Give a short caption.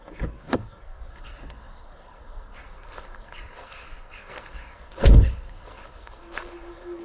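A car door being handled.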